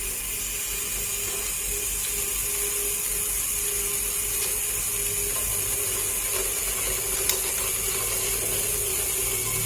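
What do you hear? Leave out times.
Lego Technic great ball contraption module running: its electric motors and gear trains whir steadily, with a few sharp clicks from the mechanism and balls.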